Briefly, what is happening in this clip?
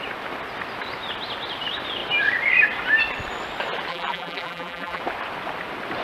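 Small birds singing in short, repeated phrases of quick high chirps, over a steady faint hiss of running water.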